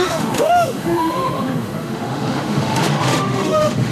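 Roller coaster riders shouting and screaming over the steady rumble of the moving coaster train.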